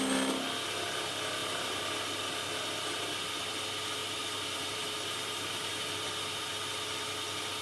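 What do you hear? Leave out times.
Small bench lathe running a face mill at 1900 RPM, cutting across a cast aluminium U-section.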